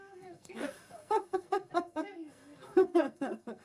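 A woman's voice talking, with chuckling.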